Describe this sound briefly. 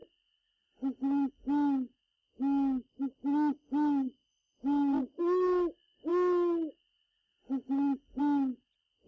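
Owl-style hooting: loud, pitched 'hoo' calls in short phrases of two to four, some clipped and some drawn out, repeating with brief pauses between phrases. A faint steady high tone runs beneath.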